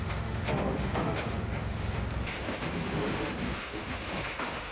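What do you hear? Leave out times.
Fireground noise at a building fire: a steady low engine hum, likely fire-engine machinery, runs under scattered knocks and clicks.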